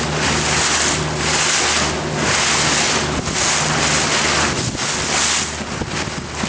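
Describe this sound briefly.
A motorboat's engine running steadily under way.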